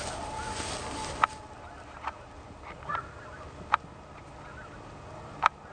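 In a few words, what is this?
birds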